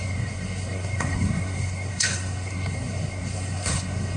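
Shredded cabbage salad being tossed with a wooden spoon and metal fork in a stainless steel bowl: soft rustling of the vegetables, with two sharp clinks of utensil on the bowl about two seconds in and near the end. A steady low hum runs underneath.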